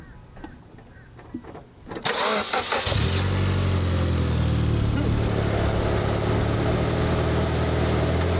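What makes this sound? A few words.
car engine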